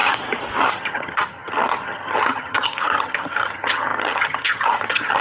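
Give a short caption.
Close-miked biting and chewing of shaved ice coated in matcha powder, taken in big spoonfuls: a dense, irregular run of sharp crunches.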